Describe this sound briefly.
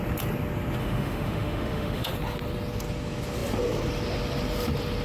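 Yellowfin tuna being cut with a large knife and cleaver on a wooden board, with a few sharp knocks of the blade striking the board.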